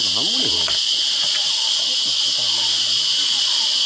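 Steady high-pitched drone of insects chirring in tall grass, with one sharp click a little under a second in.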